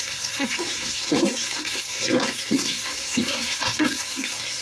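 A spoon stirring wet spice paste in a stainless steel bowl: irregular soft clicks and scrapes of the spoon against the steel, with wet squelches of the paste.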